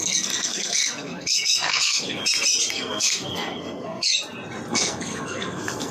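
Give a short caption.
Sun conures giving loud, harsh screeching calls in repeated bursts, with short chirps in between.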